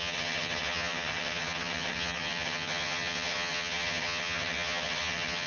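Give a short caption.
Diesel-driven band sawmill running steadily, its band blade sawing through a teak log with a continuous high hiss over the engine's drone.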